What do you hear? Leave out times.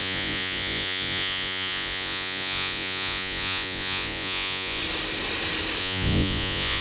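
High-velocity dog dryer (a 'blaster') blowing steadily.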